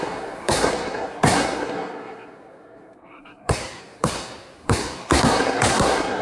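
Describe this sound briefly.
World Class "Italian Stallion" 500-gram firework cake firing.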